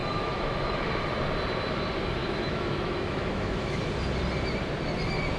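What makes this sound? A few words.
jet engine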